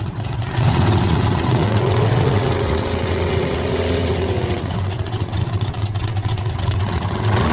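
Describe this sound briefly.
Mega truck engines revving hard under load in a tug of war.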